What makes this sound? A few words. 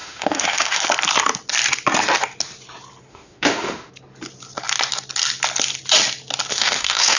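card box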